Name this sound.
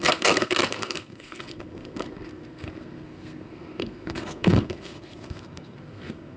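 foil wrapper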